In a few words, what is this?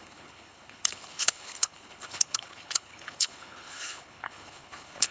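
teapot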